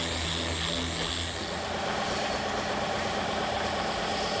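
Random-orbit sander running on a mesquite frame joint, sanding the intersection flush; about one and a half seconds in it gives way to a stationary bench sander running with a small piece of wood held against it.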